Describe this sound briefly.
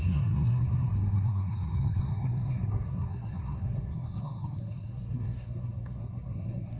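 Pickup truck engine running hard in four-wheel drive as the truck pulls on a rope to bring a tree down.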